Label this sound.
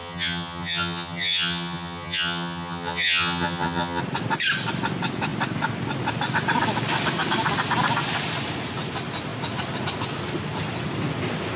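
animal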